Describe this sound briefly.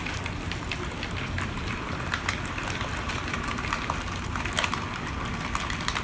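HO-scale brass model of a Great Northern Q-1 2-10-2 steam locomotive running along the track: a faint low rumble of its motor and wheels, with many small irregular clicks from the wheels on the rails.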